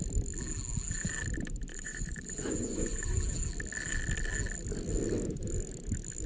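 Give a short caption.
Fishing reel and rod working while a big fish is played on the line, with mechanical reel noise and a steady low rumble of handling and wind on the action camera's housing.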